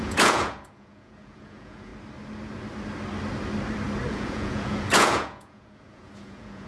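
Two single shots from a Smith & Wesson .38 Special revolver, about five seconds apart, each with a short echo off the walls of the indoor range.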